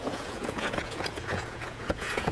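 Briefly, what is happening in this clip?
Handling noise.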